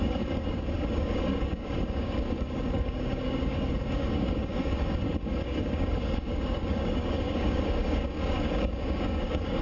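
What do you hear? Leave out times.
Performance car engine accelerating hard on a track.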